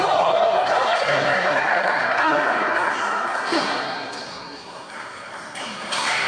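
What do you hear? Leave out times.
Table tennis play in a large hall: sharp clicks of the ball with many short, high squeaks of shoes on the court floor.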